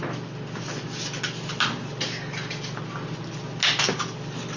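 A plastic stirring stick working slime in a small plastic bowl, with a few short sharp clicks and taps: one about two seconds in and two close together near four seconds. A steady low hum runs underneath.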